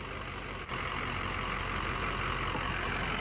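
Ford F-350 pickup's engine running at low speed while creeping forward, with a short dip about half a second in, after which it grows slowly louder.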